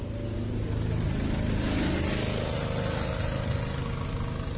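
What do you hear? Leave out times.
Engine and road noise of a moving vehicle heard from inside it: a steady low rumble.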